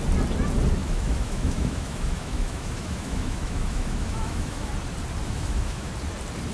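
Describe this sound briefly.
Steady rain falling, with deep rolls of thunder swelling and fading several times.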